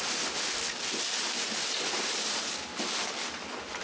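Plastic bag rustling and crinkling as a gift box is pulled out and handled, with a few sharp crackles near the end.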